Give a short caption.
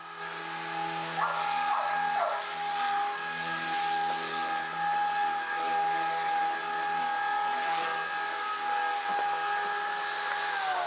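Blade 180 CFX radio-controlled helicopter's electric motor and rotor whining steadily at a constant pitch.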